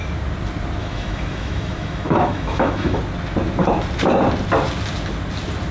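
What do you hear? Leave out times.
A few light clinks and knocks of small objects handled on a table.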